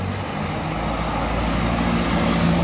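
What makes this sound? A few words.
vehicle engine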